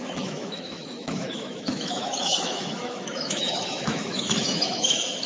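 A basketball being dribbled on a gym court, a bounce about every half second, with high sneaker squeaks on the floor from about halfway through.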